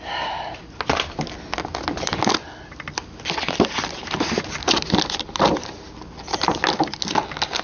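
Clear plastic blister packaging and its cardboard backing being handled and pulled apart: irregular crinkling of thin plastic with some tearing of cardboard.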